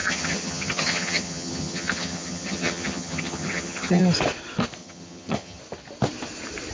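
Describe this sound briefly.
Footsteps scuffing and knocking on uneven stone steps as people climb, in an irregular, uneven pattern, with handling noise from the phone and now and then an indistinct voice.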